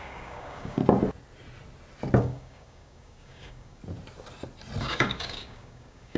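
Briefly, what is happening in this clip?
Wooden stretcher bars being knocked together with a hammer, their slotted corner joints driven home.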